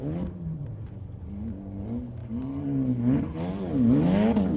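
Desert off-road race car's engine revving up and down again and again as it is driven hard over rough ground, growing louder as it comes closer and loudest near the end.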